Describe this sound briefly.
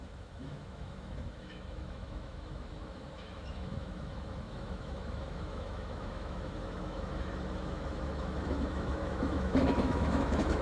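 Train running.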